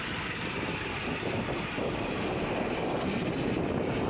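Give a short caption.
Helicopter lifting off and flying low overhead, its rotor and engine loud and steady.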